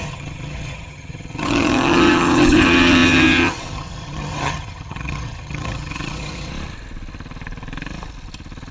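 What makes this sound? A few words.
dirt bike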